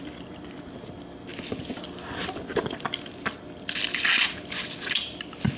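Wet squishing and dripping of a sauce-covered shrimp being handled in a seafood boil. A loud bite into the shrimp comes about three and a half seconds in, followed by mouth smacks and chewing.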